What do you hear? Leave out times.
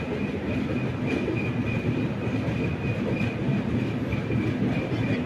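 Indian Railways express train running at speed, a steady rumble of coach wheels on the rails heard from aboard, with a thin, steady high whine over it.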